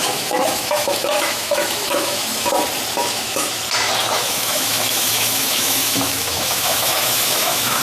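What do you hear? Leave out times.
Onion-tomato gravy sizzling as it hits hot spiced oil in a kadai.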